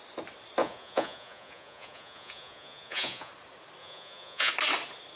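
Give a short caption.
Crickets chirring steadily.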